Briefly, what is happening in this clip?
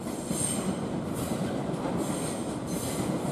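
JR 211 series electric train running slowly past over the station's points, wheels clicking over rail joints and switches and squealing on the curves.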